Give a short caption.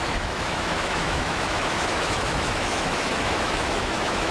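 Choppy sea and breaking surf washing steadily, with wind buffeting the microphone.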